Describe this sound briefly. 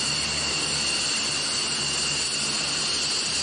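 An F-15C Eagle's twin Pratt & Whitney F100 turbofan engines running on the ground at idle, with the engines kept turning through a hot refuel: a steady jet roar with a high whine of two held tones.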